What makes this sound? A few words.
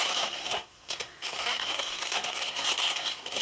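tissue paper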